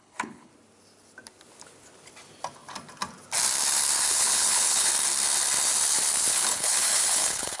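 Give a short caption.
Scattered clicks and clinks of a socket tool on steel bolts.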